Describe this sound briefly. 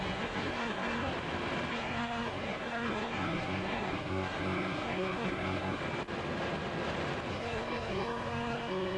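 Steady drone of an aircraft's engine heard inside the cabin: a constant level with an unchanging hum.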